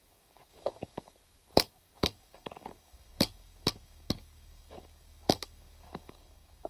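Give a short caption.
A series of short, sharp knocks and clicks, about a dozen at an irregular pace.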